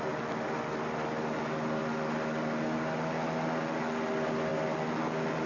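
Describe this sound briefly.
Airboat's engine and air propeller running at speed.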